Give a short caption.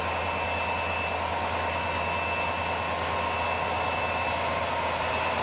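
HŽ series 2044 diesel-electric locomotive running as it hauls the night train past.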